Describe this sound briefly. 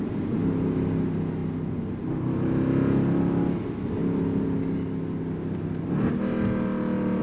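2019 Jeep Grand Cherokee SRT's 6.4-litre HEMI V8 with its mid mufflers cut and its valved exhaust mufflers open, heard from inside the cabin. It idles under a light regular ticking.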